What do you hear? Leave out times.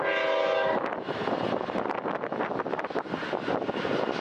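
BNSF diesel freight locomotives rumbling past in a long consist, their engines and wheels making a steady heavy noise.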